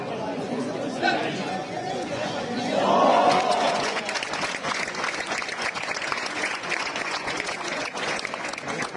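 Crowd of spectators talking and calling out, with one loud drawn-out shout about three seconds in, followed by a spell of scattered clapping.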